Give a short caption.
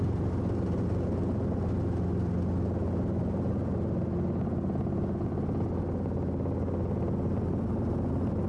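Light helicopter's engine and main rotor running steadily, heard from inside the cockpit as an even low drone with a steady hum over it.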